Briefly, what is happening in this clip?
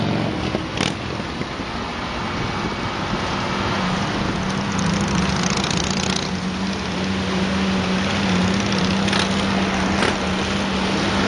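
Steady car engine and road noise from a moving car.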